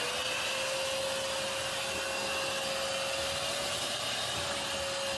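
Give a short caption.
Canister wet vacuum cleaner switched on.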